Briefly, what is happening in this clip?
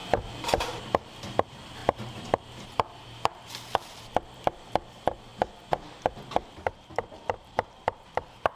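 Cleaver chopping through a block of soft, translucent jelly into a wooden cutting board, in an even run of sharp knocks.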